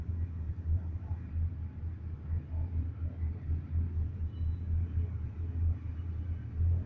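Low, uneven rumble inside a moving cable car cabin.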